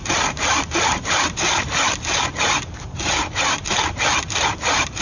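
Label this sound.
hand saw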